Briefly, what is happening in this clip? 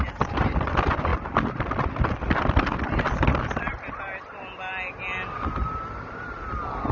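Rushing wind and road noise from a moving car, with the distant engine whine of ARCA race cars on the speedway coming through several times, each rising or falling in pitch as the cars pass.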